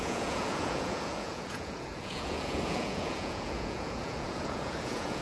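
Sea surf washing onto a rocky shore, swelling and ebbing in waves and growing louder toward the end, with some wind on the microphone.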